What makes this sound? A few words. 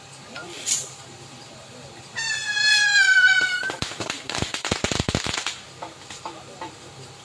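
people yelling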